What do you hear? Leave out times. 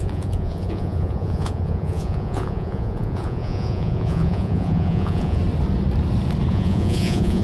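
A car driving slowly across a snow- and ice-covered parking lot, its engine and tyres making a low hum that grows louder as it comes near.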